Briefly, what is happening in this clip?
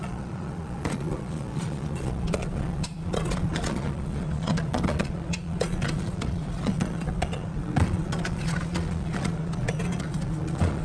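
Metal baking trays clanking and scraping as they are slid in and out of a bakery oven, with frequent irregular sharp knocks, over a steady low machine hum.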